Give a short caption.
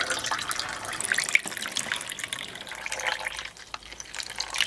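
Spilled coffee pouring and dripping out of a tipped-over laptop into a paper cup, with a few sharp knocks and clicks from handling the laptop.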